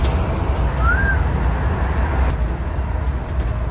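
Road noise inside a Volvo 9600 coach cruising on a highway: a steady low rumble of engine and tyres. A brief rising chirp is heard about a second in.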